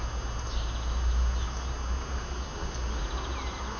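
Outdoor background noise: a steady low rumble with a few faint, short high chirps.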